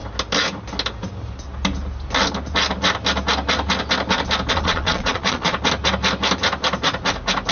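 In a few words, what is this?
ratchet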